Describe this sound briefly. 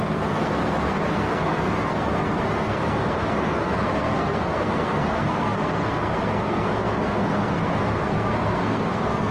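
Steady drone and low hum of a stainless-steel R32 New York subway train standing at the platform with its doors open, its onboard equipment running.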